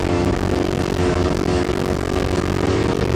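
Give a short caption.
Motocross dirt-bike engines running at the starting gate, held at steady revs.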